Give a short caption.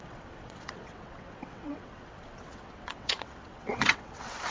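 Footsteps on dry leaf litter and twigs on a forest floor.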